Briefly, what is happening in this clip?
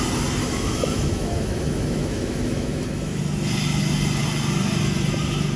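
Stainless-steel double-deck electric passenger train alongside the platform, giving a steady low hum from its motors and running gear.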